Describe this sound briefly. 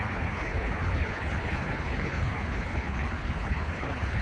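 Steady city road traffic noise: a continuous rumble and hiss from buses and cars on a busy street, with no single event standing out.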